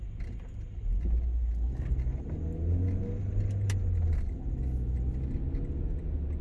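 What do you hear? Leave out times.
Car driving on a wet road, heard from inside the cabin: a steady low rumble of engine and tyres.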